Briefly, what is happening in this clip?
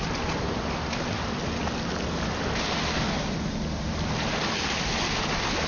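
Sea waves washing and splashing at the shore, the wake of a passing ferry, with wind buffeting the microphone. The wash swells and eases over a low steady hum.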